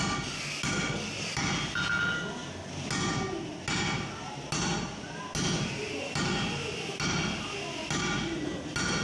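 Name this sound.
hammer on anvil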